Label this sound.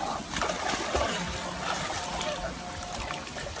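water splashing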